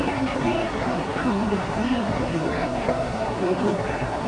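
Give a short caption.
Steady road and engine noise inside a moving car, with indistinct talking over it.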